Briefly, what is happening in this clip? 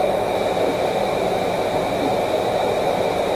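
Steady hiss of room tone with two faint, steady high-pitched whines and no distinct sound events.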